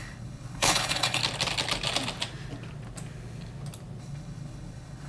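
Typing on a laptop keyboard: a hard keystroke about half a second in, a quick run of key clicks lasting a second or so, then a few scattered single taps.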